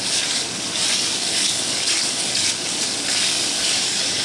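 Diced vegetables sizzling in olive oil in a stainless steel sauté pan, stirred with a silicone spatula in repeated strokes about twice a second.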